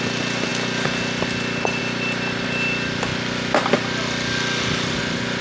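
A motor runs with a steady hum made of several evenly spaced pitches. A few sharp clicks sound over it, the loudest a single knock about two-thirds through. Near the end come footsteps on wet, muddy ground.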